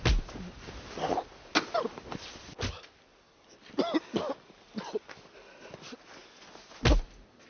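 A struggle in deep snow: heavy thumps and scuffling, with short strained grunting cries between them. The loudest thump comes about six and a half seconds in.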